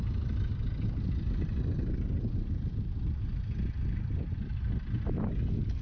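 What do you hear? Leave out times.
JCB Fastrac 4220's 6.6-litre six-cylinder diesel engine idling steadily, heard close up.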